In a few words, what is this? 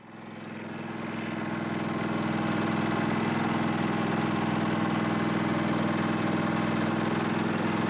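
lawn tractor engine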